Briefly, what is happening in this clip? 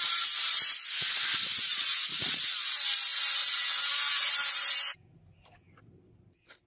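Angle grinder cutting through a forged steel blade, in two long runs.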